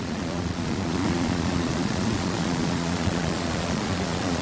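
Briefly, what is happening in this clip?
Waterfall cascading into a rock pool.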